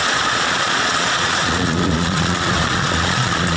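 Heavy rain pouring steadily onto a waterlogged road. About halfway through, a low rumble comes in and carries on underneath the rain.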